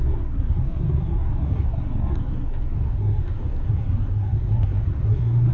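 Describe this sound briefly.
Western Star truck's diesel engine heard from inside the cab, running steadily as the truck drives slowly.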